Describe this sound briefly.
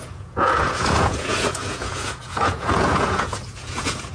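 Plastic oil drain pan being dragged out across a concrete garage floor, scraping and rustling in a few short, irregular bursts.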